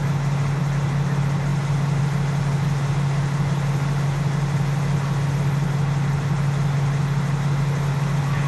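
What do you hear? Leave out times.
Fire engine's engine idling, heard from inside the cab: a steady, unchanging low hum.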